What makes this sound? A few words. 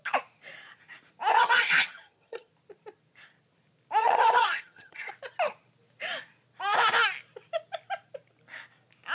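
baby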